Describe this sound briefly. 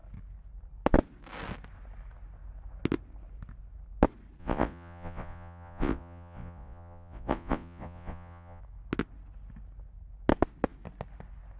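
Keller 'Grande Finale' compound fireworks battery firing its finale.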